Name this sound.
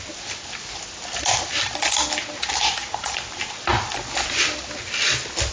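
kitchen shears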